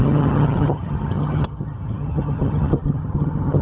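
Low, steady rumble of a stopped car idling, with wind on the microphone. A few sharp clicks come at uneven spacing.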